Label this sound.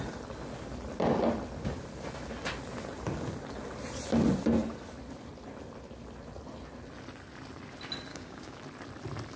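dishes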